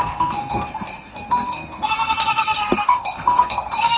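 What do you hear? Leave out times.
A flock of sheep and goats bleating now and then, with animal bells clinking and ringing among them.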